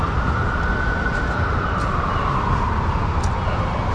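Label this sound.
siren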